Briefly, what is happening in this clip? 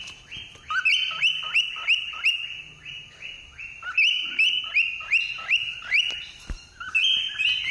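Cockatiels singing: fast runs of short warbled, chirping notes, broken now and then by a few sharp, louder calls.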